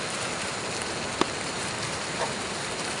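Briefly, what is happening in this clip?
Steady sizzling hiss of steak frying in a cast iron skillet over a small canister gas stove, with a few faint clicks.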